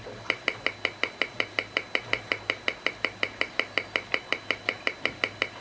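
Safe and Sound Pro II RF meter's audio output clicking in a steady rhythm, about six clicks a second, as it picks up pulses of Bluetooth microwave signal from a computer whose Bluetooth has just been switched on. A single click comes about half a second before the rhythm starts.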